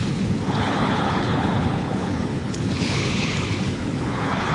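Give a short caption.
Slow, rhythmic human breathing close to the microphone.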